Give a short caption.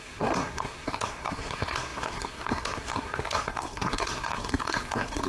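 Many overlapping copies of the same eating soundtrack play on top of one another: a dense clatter of clicks, squelches and chewing sounds from spaghetti and paint being handled and eaten.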